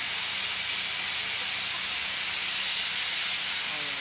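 Steam locomotive venting steam with a loud, steady hiss.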